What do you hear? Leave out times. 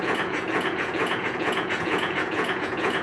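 Brush-making machine running, a fast, even clatter of repeated strokes as green plastic bristles are set into a cylindrical roller brush.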